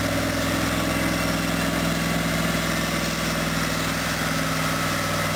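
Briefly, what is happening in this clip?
Chrysler 318 V8 engine of a homemade articulated 4x4 tractor running under load, its pitch rising and falling several times as it speeds up and slows.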